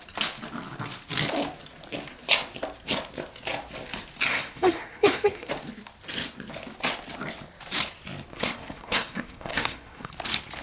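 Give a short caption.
Yorkshire Terrier growling as it bites and tugs at a broom, with a steady run of quick clicks and scrapes from its claws and the broom bristles on a hardwood floor.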